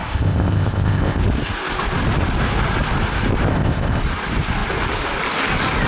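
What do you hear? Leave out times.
Strong storm wind gusting and buffeting the phone's microphone.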